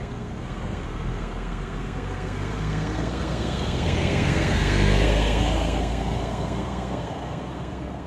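A motor vehicle driving past: engine rumble and tyre noise grow louder to a peak about four and a half seconds in, then fade away.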